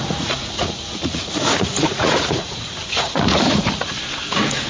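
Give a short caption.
Clunks and knocks of the fire pit's metal parts being handled.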